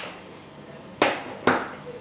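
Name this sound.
sausage stuffer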